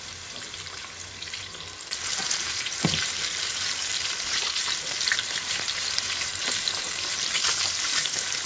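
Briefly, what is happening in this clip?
Flour-battered chicken pieces deep-frying in a pot of hot oil: a crackling sizzle.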